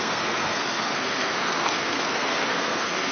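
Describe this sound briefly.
Steady, even hiss of flowing stream water.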